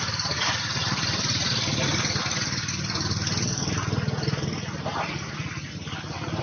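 A steady low mechanical rumble, like a small engine running, under a high hiss, with one sharp click about two-thirds of a second in.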